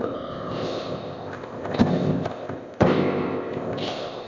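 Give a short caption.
Skateboards hitting flat ground during ollies.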